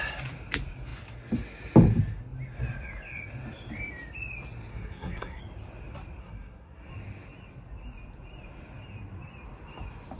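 A few knocks, with one louder low thump about one and a half seconds in, then faint outdoor background with light bird chirps.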